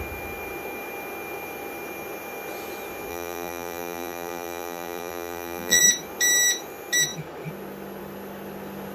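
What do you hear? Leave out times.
A resin 3D printer's Z-axis stepper motor lowering the build platform to its home position, a faint steady hum with a thin high whine.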